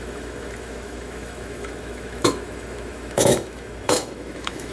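A cup and tableware clinking and knocking while tea is made in the cup: four short sharp knocks, the loudest two past the middle.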